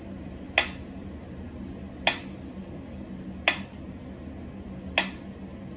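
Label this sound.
metronome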